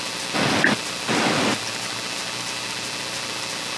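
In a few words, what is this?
room tone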